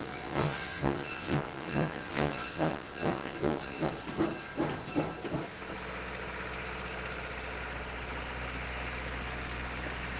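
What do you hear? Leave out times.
US Army 2-8-0 steam locomotive No. 610 running around its train.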